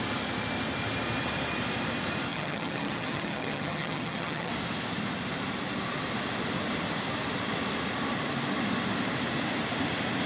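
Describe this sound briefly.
Diesel locomotive passing slowly with its engine running.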